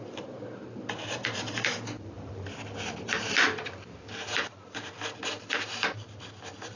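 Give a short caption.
Large kitchen knife slicing a peeled raw potato on a bamboo cutting board.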